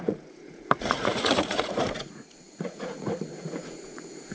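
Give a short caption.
Potatoes being set by hand into a brown paper bag: irregular soft knocks of potatoes landing on the paper and against each other, with the paper bag rustling and crinkling.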